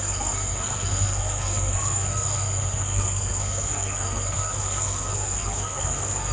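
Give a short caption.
Insects calling steadily on one high pitch without a break, over a low steady rumble.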